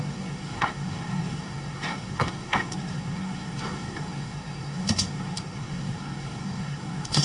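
A handful of sharp clicks, some single and some in quick pairs, over a steady low hum.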